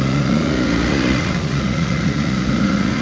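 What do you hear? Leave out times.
BMW R1150GS boxer-twin engine under way and accelerating.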